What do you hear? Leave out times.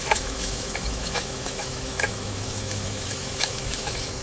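Onion-and-spice masala frying in mustard oil in a steel kadhai.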